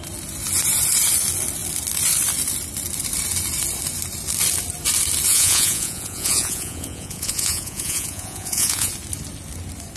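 Basting fat dripping from skewered chicken onto hot charcoal, sizzling and crackling in several sudden bursts, the strongest about one and five seconds in.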